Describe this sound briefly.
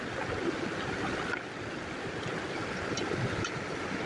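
Shallow rocky stream running steadily over stones and a small cascade, with three brief knocks spread through it.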